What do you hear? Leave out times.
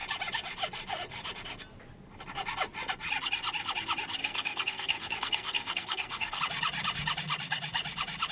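Hand saw cutting across a wooden beam, running in fast, even back-and-forth strokes. It cuts in several runs with brief breaks, making the kerfs for a joint along marked lines.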